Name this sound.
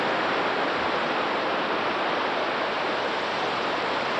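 ocean waves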